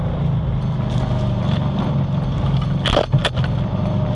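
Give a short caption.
2021 Honda Foreman Rubicon 520 ATV's single-cylinder engine running steadily as it pushes heavy snow with a front plow.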